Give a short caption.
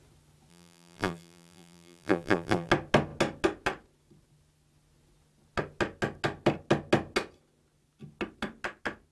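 Wooden mallet tapping a chisel into a pine leg to chop out the ridges between drilled holes and square up a mortise.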